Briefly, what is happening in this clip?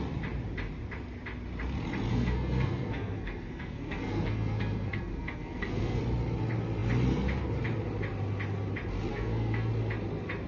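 Boat engine running steadily.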